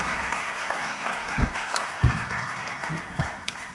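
Concert audience applauding, the clapping thinning and dying away near the end, with a few low thumps in between.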